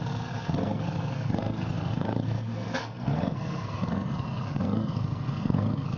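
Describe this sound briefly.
Scania R500 truck's V8 diesel engine running steadily, with scattered knocks and clatter over it.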